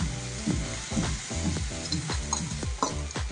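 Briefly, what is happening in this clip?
Water and gram flour sizzling in hot oil with fried onions and chillies in a frying pan, as the poured water hits the oil.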